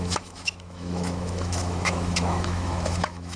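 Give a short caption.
Tennis racket striking a ball in a groundstroke rally.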